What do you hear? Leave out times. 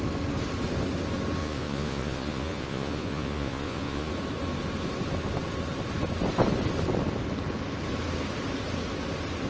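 A boat's engine running steadily under way, with a constant whine over the rush of water.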